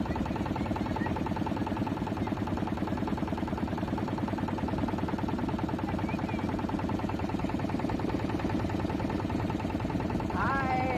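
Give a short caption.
Motorboat engine running steadily with a fast, even chugging beat.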